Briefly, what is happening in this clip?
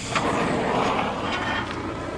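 Oxy-acetylene cutting torch hissing steadily as its cutting jet washes a rusted bolt head off a steel plate.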